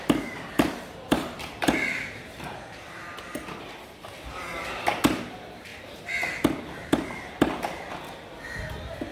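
A knife chopping fish fillet into pieces on a wooden chopping block: sharp chops, four in quick succession about half a second apart, then more near the middle and one near the end.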